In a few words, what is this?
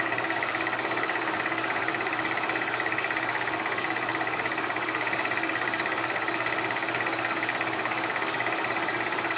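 film projector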